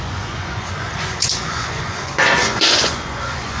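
Metallic clacks from a hand-lever stainless steel cashew deshelling machine being worked: a light click a little after the first second, then two louder clacks about half a second apart past the middle.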